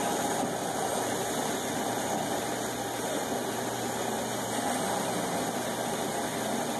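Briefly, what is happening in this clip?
Band saw running steadily with a low hum, its blade cutting notches into a wooden table leg at times.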